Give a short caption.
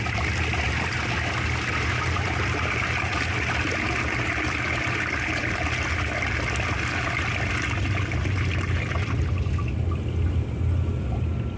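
1997 American Standard Cadet 2 toilet flushing. A few clicks of the trip lever come first.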